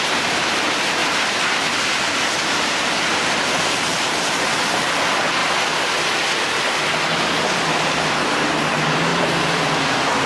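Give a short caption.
Steady hiss of rain falling on a city street, mixed with car tyres running over the wet road.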